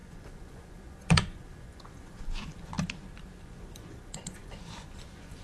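Computer-desk handling noise of mouse and keyboard: a few scattered clicks and ticks, with one sharp, louder knock about a second in and a brief rustle around two and a half seconds in.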